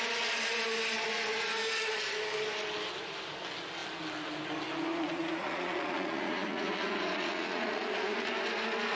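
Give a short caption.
A pack of late model stock car V8 engines racing at full throttle, their pitch repeatedly dipping and rising as the cars go round the oval.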